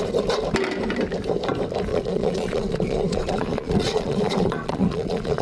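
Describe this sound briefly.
Wooden spoon stirring and scraping a simmering flour-and-water mixture in an aluminium pot, with many short knocks and scrapes against the pot, over a steady low hum.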